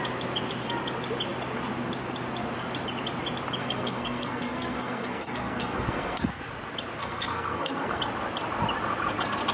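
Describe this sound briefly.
Birds chirping.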